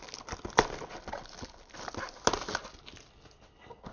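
Cardboard trading-card blaster box being handled and opened: rustling and scraping cardboard with two sharp snaps, one about a second in and another about two and a half seconds in.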